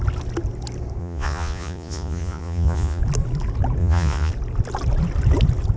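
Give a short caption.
Double-bladed kayak paddle dipping into river water, alternating sides.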